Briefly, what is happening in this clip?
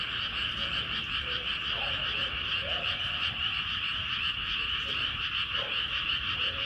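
A dense chorus of frogs calling at night, a steady unbroken trilling mass.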